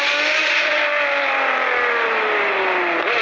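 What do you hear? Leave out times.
A motor vehicle engine revving over a steady hiss.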